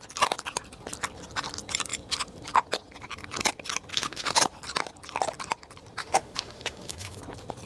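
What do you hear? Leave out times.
A corgi crunching and chewing food from a plate, with quick irregular crunches throughout. The food is freeze-dried treats, cucumber slices and frozen berries.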